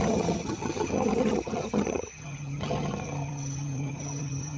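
Lions growling and snarling in rough, irregular bouts, with a steady low hum taking over a little past two seconds in.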